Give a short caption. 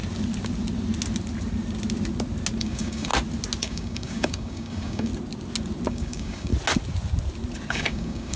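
An axe chopping wood.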